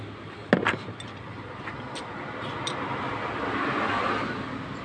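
Two sharp metal clinks about a second in as the jointed steel jack-handle rod is handled, then a passing road vehicle that swells to its loudest about four seconds in and fades.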